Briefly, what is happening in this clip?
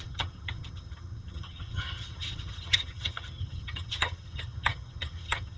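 Irregular light metallic clicks and clinks as a bolt is worked into the strut-to-knuckle mounting of a car's front suspension, over a steady low hum.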